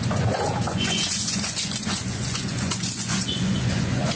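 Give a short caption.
Rotten wooden coffin boards cracking, splintering and scraping as they are pried apart by hand and pulled out of a concrete tomb niche, in irregular crunches and knocks. Under it runs a steady low rumble.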